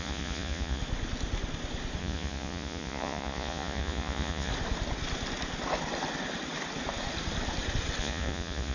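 Wind buffeting the microphone in gusts, a deep rumble that comes and goes, over a steady rushing hiss.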